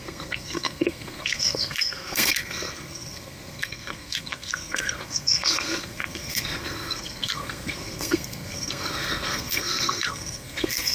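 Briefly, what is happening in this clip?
Close-up crunching and chewing as a man bites into and eats raw hot chili peppers: irregular sharp crunches and wet mouth clicks.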